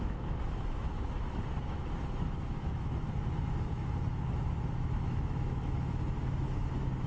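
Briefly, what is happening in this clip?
A 1951 Vincent Rapide's V-twin engine running steadily at cruising speed, heard from a camera mounted on the bike, with wind and road noise.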